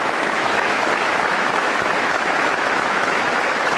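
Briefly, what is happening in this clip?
Audience applauding: dense, steady clapping from many hands that starts sharply and holds at an even level without a break.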